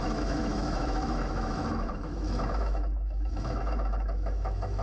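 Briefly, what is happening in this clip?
A demolition derby car's 355 V8 running through open headers that poke straight up through the hood, loud and close, revving up and dropping back over and over as the car drives.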